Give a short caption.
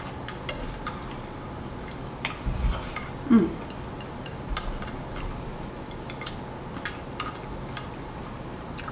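Wooden chopsticks clicking lightly and irregularly against a small ceramic plate during eating.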